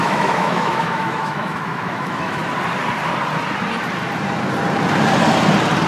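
Road traffic: cars driving past on a busy street, a steady rush of tyres and engines that swells again near the end as a vehicle passes close by.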